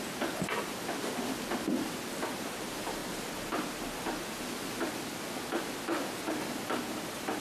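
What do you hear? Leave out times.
A pen tapping on a whiteboard surface as words are written by hand.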